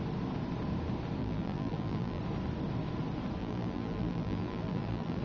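Steady air-conditioning noise in a small room: an even hiss over a low rumble, with nothing else standing out.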